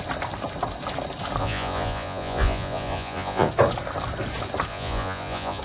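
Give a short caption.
Chicken korma simmering in an open pot on a gas hob: a soft, steady bubbling and sizzling, with a few light clicks.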